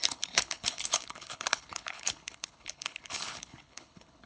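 Wrapper of a Tim Hortons NHL trading card pack crinkling and tearing as it is ripped open by hand: a fast run of sharp crackles that dies away about three and a half seconds in.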